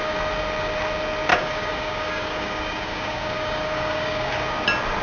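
Steady electrical hum with a thin, constant tone over it, broken by two small clicks, one about one and a half seconds in and one near the end.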